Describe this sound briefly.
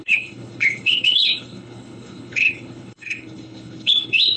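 Ruby-throated bulbul (kutilang emas) singing.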